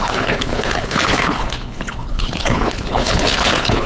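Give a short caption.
A man chewing and crunching food loudly, close to the microphone.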